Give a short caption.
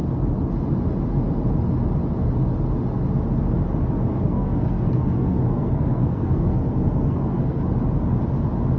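Steady low road and engine noise heard from inside a moving car.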